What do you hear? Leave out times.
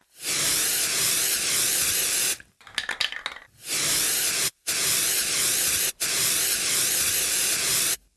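Aerosol spray-paint can: a quick clicking rattle, as of the mixing ball being shaken.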